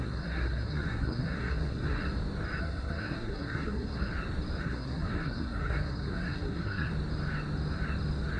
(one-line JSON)
{"title": "Parktown, Johannesburg, South Africa - frogs in the gardens hum over Jozi...", "date": "2016-11-08 22:20:00", "description": "listening to the nightly hum of Jozi from a beautiful roof-terrace over the gardens of Parktown...", "latitude": "-26.18", "longitude": "28.02", "altitude": "1695", "timezone": "GMT+1"}